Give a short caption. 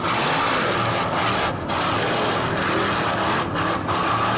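Offshore racing powerboat's Mercury inboard engines running hard at speed, a steady drone under a thick rush of wind and water noise.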